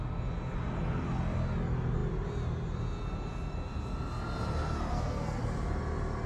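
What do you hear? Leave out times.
The brushless motors of a GEPRC CineLog 35 FPV cinewhoop whine while it flies. The pitch rises and falls with the throttle, and the sound swells and fades several times as the drone moves about. Under it runs a steady low rumble.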